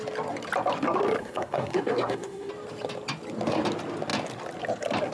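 Water splashing and sloshing in a metal washbasin as clothes are washed by hand, in irregular splashes.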